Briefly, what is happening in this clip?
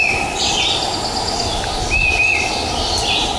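High animal calls.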